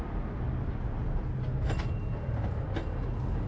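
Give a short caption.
1925 Melbourne W2 class electric tram running along its track, with a steady low rumble of wheels on rail.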